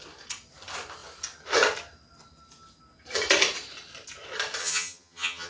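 Coins rattling and clinking inside a cylindrical coin bank as it is tipped and shaken, in about six separate bursts, the loudest about four and a half seconds in.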